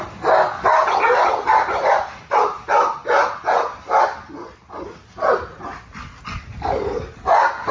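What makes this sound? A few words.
puppy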